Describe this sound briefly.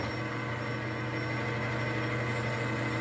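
Metal lathe with a chainsaw cylinder in its chuck. Clattering and clicks of tool handling come first.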